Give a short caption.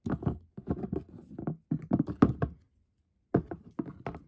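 Handmade moth figures knocked, pressed and rubbed against each other by hand: irregular bursts of tapping, knocking and scraping, broken by a few short pauses.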